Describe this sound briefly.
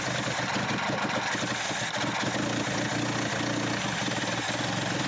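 Ford Cortina Mk3's carburetted engine running steadily: a long-dormant engine, timing just advanced a touch, keeping running.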